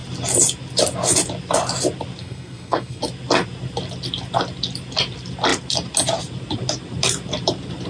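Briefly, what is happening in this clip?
Close-miked wet chewing and lip smacking of food in thick spicy tteokbokki sauce, a quick, irregular string of squelchy clicks, over a low steady hum.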